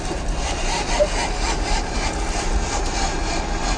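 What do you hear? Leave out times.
A 1/14-scale RC Jeep's 260 brushed electric motor and drivetrain whining steadily under load as it crawls up a rock slab, with a rasping scrape of tyres on rock and a few short sharp clicks.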